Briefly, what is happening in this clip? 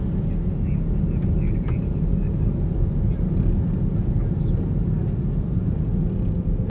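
Steady flight-deck noise of a Bombardier Challenger 605 on final approach: a constant low rush of airflow and engine noise, with a faint steady hum above it.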